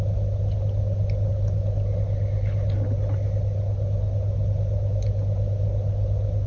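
Steady low electrical hum, with a few faint small clicks from tweezers being handled.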